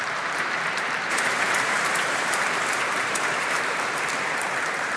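Audience applauding, a dense clatter of many hands that is fullest about one and a half seconds in and tapers off near the end.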